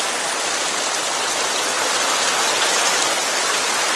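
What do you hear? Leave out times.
Fast river current rushing through whitewater rapids: a steady, unbroken hiss of churning water.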